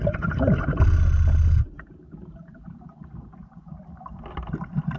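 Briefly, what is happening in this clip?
Underwater metal detector sounding its target signal over lead fishing weights.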